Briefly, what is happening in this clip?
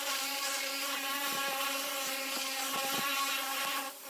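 Pressure washer spraying a jet of water onto a stripped steel car body.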